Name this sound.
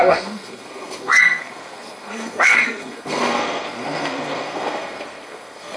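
dog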